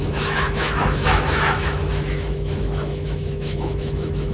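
Cotton swab soaked in solvent rubbing back and forth over a painted sign, faint quick even scrubbing strokes, several a second, as it lifts leftover glue from removed vinyl lettering. A steady low hum runs underneath.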